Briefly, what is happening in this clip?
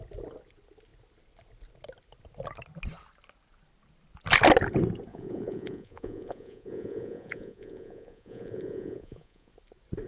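Muffled underwater noise heard during a spearfishing dive.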